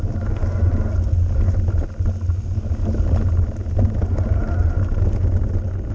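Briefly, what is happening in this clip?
Mountain bike riding fast over a rough dirt trail: a continuous low rumble of wind and tyres on the camera's microphone, with constant small knocks and rattles from the bike jolting over the ground.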